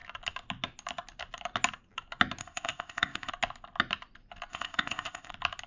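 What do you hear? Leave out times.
Continuous typing on a Doro67 custom mechanical keyboard with lubed Cherry MX retooled black linear switches and XDA keycaps, with a few short pauses. The key strokes are smooth and muted.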